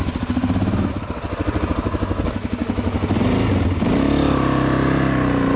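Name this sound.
motorcycle engine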